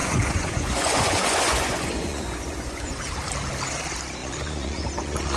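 Sea water splashing and lapping as a golden retriever paddles through shallow water. The splashing is loudest about half a second in, then fades to a softer wash as the dog swims farther out.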